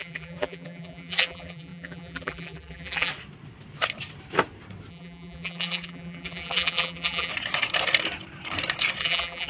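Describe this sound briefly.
Metal tongs clinking and knocking against the sides of an aluminium stockpot, a few sharp clicks at a time.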